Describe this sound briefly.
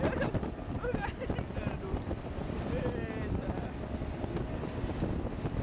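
Speedboat engine running steadily under way on the river, with wind buffeting the microphone.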